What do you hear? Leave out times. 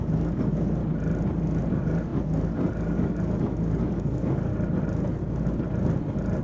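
MAN 16.370 HOCL coach running on the road, heard inside the passenger cabin: a steady low engine hum over road and body noise.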